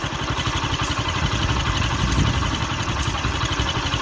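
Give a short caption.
A vehicle engine idling steadily.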